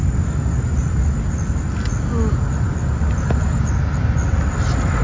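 Outdoor ambience: a steady low rumble under a faint, steady high-pitched insect trill, with a couple of faint short chirps.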